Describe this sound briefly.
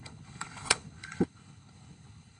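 Light metallic clicking and clinking of aluminum snow-bar clamps and brackets being handled and fitted onto the rail.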